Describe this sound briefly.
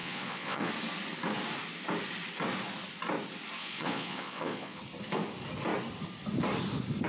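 Grill Daddy steam brush scrubbing hot grill grates.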